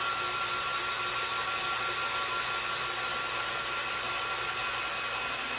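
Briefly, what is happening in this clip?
KitchenAid stand mixer motor running steadily, driving the stainless steel pasta roller attachment as dough is rolled.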